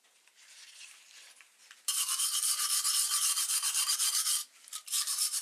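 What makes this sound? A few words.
wire brush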